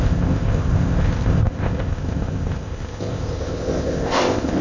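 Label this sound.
dirt bike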